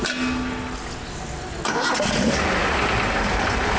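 Nissan Skyline 2000GT's L20 straight-six, on three twin-choke sidedraft carburettors with open velocity stacks, being started. A few clicks and a steady tone come first, then the engine catches about two seconds in and keeps running.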